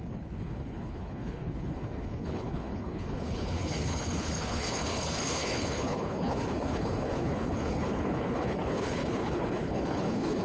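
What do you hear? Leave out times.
New York City subway trains in an underground station. A departing train runs with a steady rumble of wheels on rail and high whining tones that step up and down in pitch.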